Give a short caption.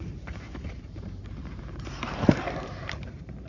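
Snack packaging being handled.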